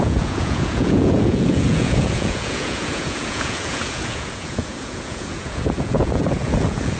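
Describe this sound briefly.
Sea waves washing in.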